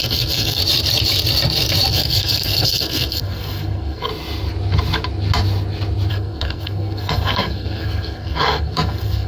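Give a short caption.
Wire brush scrubbing rusty cast-metal gun parts in a dish of liquid.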